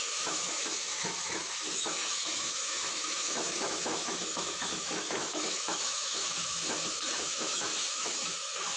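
Ground masala paste with tomato pieces sizzling as it fries in a pressure cooker. A metal spoon stirs it and scrapes the pot's base in many small ticks. The paste is at the stage of being fried until its raw smell goes.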